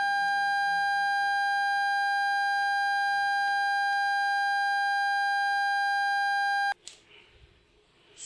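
An elevator's alarm buzzer held down from inside a stuck car: one loud, steady high-pitched tone for about seven seconds, cut off suddenly when the button is released.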